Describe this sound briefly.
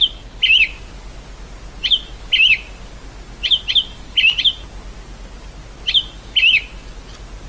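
Bird chirping.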